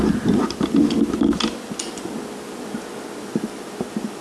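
Handling noise from the camera being moved about: irregular clicks, scratches and rubbing in the first two seconds or so, then only a few faint ticks.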